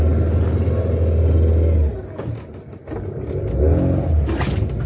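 Fishing boat's engine running, dropping off about one and a half seconds in and picking up again, with a single knock near the end.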